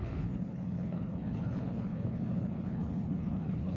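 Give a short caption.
High-performance car engines running, with a steady engine note through most of the clip.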